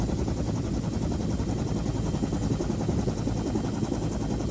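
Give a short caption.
Helicopter running steadily with its rotor and engine loud, heard from the open cabin door as it comes in to land.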